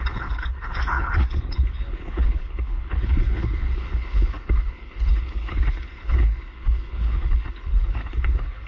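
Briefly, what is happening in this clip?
Wind and handling rumble on a body-worn camera's microphone as a firefighter moves on foot through dry grass.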